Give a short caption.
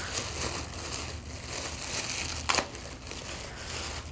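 Crinkly packaging rustling and crumpling as a mail-order shirt is unpacked by hand.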